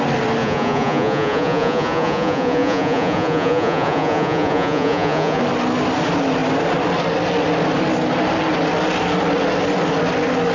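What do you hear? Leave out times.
A pack of limited sprintcars racing on a dirt oval, many engines at once, their pitches rising and falling in waves as the cars go through the turns.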